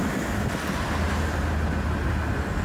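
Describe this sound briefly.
Car driving along a road: steady low engine and road drone, with wind rushing in through the open window onto the microphone.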